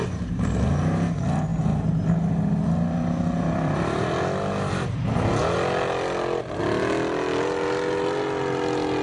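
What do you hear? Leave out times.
Formula offroad buggy's engine revving hard on a sand hillclimb, its pitch rising and falling again and again as the throttle is worked, with brief cuts.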